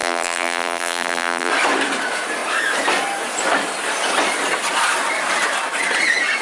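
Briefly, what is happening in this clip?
Diesel-hauled freight train passing close by.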